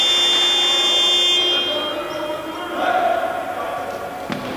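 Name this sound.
buzzer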